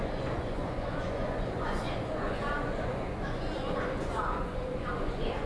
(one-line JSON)
{"title": "Taipei, Taiwan - in the MRT train", "date": "2012-10-28 16:26:00", "latitude": "25.04", "longitude": "121.52", "altitude": "20", "timezone": "Asia/Taipei"}